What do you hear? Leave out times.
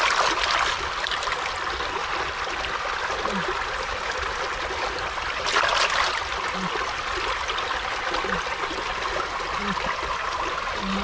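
Steady trickling of shallow water.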